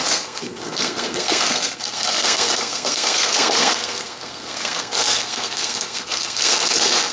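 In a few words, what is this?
plastic wrap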